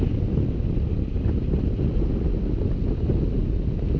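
Wind buffeting the microphone on a motorcycle at motorway speed, a steady low rumble mixed with the bike's engine and road noise.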